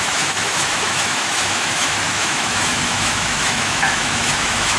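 Steady hiss of rain.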